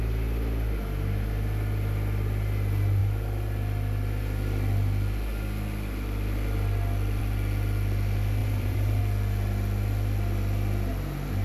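Kubota TZ-4K-14 engine of a small compact tractor running steadily under load as it pulls a land plane over sand. The engine note shifts slightly about half a second in and again near the end.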